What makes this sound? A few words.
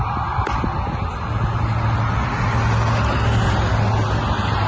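baseball glove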